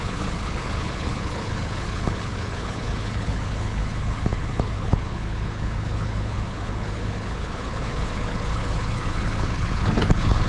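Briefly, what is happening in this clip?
Toyota MR2 Roadster's 1.8-litre VVT-i four-cylinder engine idling steadily, with a few light clicks.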